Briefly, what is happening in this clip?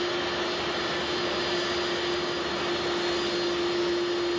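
Airbus A330-200 twin turbofans (General Electric CF6-80E1) running at low taxi thrust as the airliner taxis past: a loud, steady jet whine and rush with a constant low hum.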